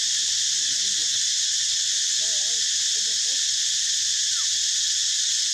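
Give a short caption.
Steady, unbroken high-pitched drone of an insect chorus.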